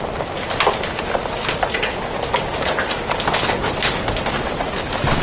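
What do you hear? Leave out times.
Open fire crackling in a hearth: irregular sharp pops and snaps over a faint hiss.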